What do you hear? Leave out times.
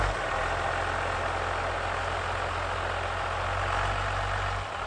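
1994 Dodge Ram 2500's 5.9-litre Cummins turbodiesel pushing the truck through deep snow, its engine speed changing in steps several times as the truck drives forward and backs up.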